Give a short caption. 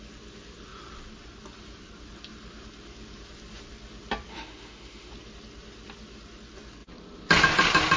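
Chef's knife chopping sweet peppers on a plastic cutting board.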